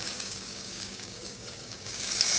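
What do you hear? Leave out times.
Oil-brushed chicken pieces sizzling on an electric grill's wire rack, a steady hiss.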